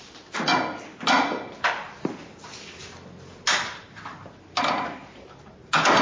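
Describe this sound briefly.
A door banged and rattled: about eight loud bangs at uneven intervals, some with a metallic rattle.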